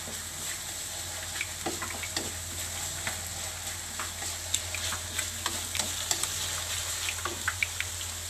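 Chili-garlic spice paste and chopped shallots and garlic sizzling in hot oil in a wok, stirred with a wooden spatula, with many small crackles and scrapes throughout.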